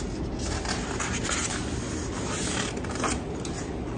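Pages of a picture book being turned by hand: soft paper swishes and rustles, with a short sharp tap about one and a half seconds in.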